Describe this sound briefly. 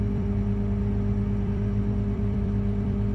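Diesel engine of a Jackson 6700 track tamper running at a steady speed, heard from the operator's cab as a constant low drone with a steady hum.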